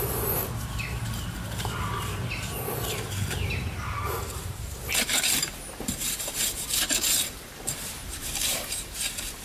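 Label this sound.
woodworking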